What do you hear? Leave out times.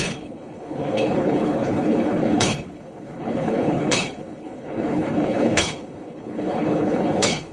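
Sledgehammer blows on a handled top tool held on red-hot steel on an anvil, six ringing strikes.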